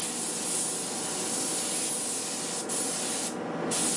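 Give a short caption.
Airbrush spraying paint onto a motorcycle tank: a hiss that stops and starts.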